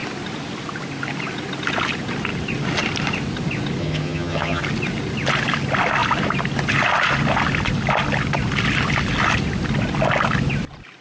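Irregular small splashes and sloshing in shallow, muddy water, over a steady low hum. The splashing grows busier in the second half, with one sharp splash standing out, then everything cuts off suddenly just before the end.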